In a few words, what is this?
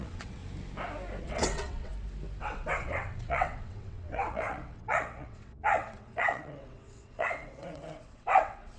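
dog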